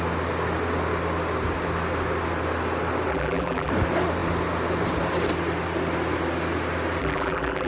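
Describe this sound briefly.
Steady low machine hum with air noise, as from a running room fan or air conditioner, broken by a few brief clicks and knocks.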